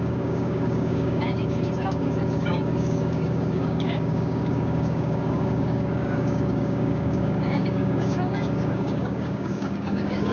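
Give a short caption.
Interior of a diesel passenger train running along the line: a steady engine drone with several hum tones over wheel and rail noise.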